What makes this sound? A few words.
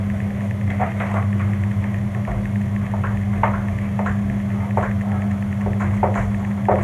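chalk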